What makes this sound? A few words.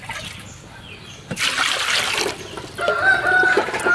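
pouring water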